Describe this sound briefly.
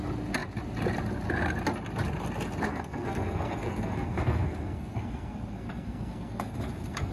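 Rear-loader garbage truck running at the curb while trash is loaded and compacted.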